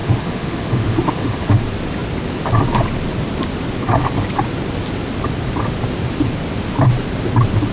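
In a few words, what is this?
boat hull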